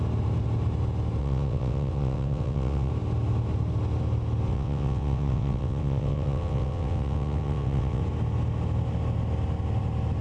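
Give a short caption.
Cessna 182 single-engine piston airplane heard from inside the cabin in flight: the engine and propeller make a loud, steady drone.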